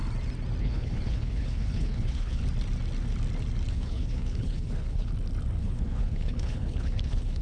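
Fishing boat's engine running steadily, a low drone with a constant hum. A few light clicks near the end.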